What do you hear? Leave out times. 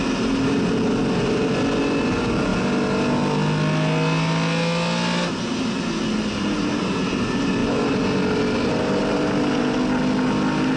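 Porsche 914/6 GT's air-cooled flat-six racing engine heard from inside the cabin on track, its pitch climbing between gear changes and dropping at each shift.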